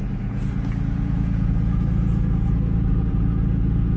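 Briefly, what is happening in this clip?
Nissan Skyline R32's engine idling steadily, heard at its exhaust tailpipe.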